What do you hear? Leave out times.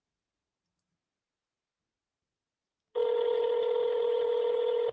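Telephone ringback tone heard over the call line.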